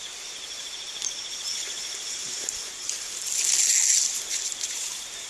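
Insects trilling steadily in forest undergrowth, a high pulsing drone, with a few light clicks and a brief rustle about three and a half seconds in.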